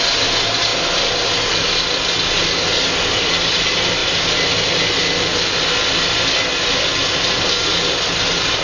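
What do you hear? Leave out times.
Valtra 6800 TwinTrac tractor's engine running steadily under load while powering a 3-metre pasture topper through tall grass, heard from inside the cab as a constant drone with no change in pitch.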